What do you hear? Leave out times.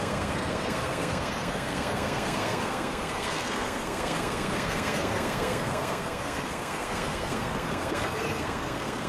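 Gentle surf washing up a sandy beach and drawing back.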